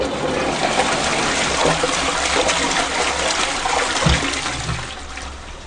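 A toilet flushing: a rush of water that starts suddenly and dies away near the end, with a low thump a little after four seconds in.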